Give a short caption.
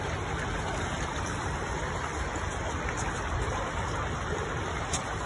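Shallow creek running over stones, a steady wash of water noise.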